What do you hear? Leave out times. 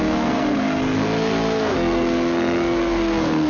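Car engine held at high revs during a burnout, tyres spinning, its pitch stepping up and down over a hiss of noise.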